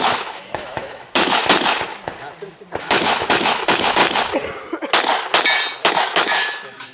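Pistol fired in rapid strings of shots, several quick shots in each string, with short pauses between the strings as the shooter moves between positions on a practical shooting stage.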